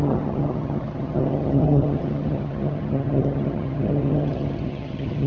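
A low rolling rumble over a steady hiss, swelling and easing several times, loudest about one and a half seconds in.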